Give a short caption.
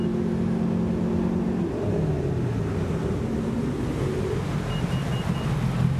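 Ski boat engine running steadily at towing speed over wind and wake noise.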